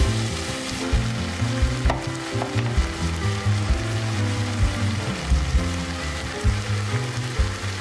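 Chopped onion, ginger and garlic sizzling in hot oil in a saucepan, stirred with a wooden spoon, with broccoli florets dropped in partway through and a few light knocks.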